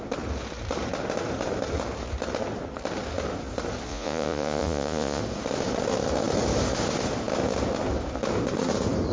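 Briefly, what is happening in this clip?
Fireworks display.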